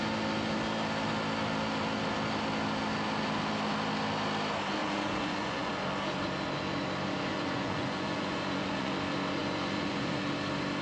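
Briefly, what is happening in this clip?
Zontes G155 motorcycle's single-cylinder four-stroke engine running under way with the throttle held fairly steady, over a constant rush of wind and road noise.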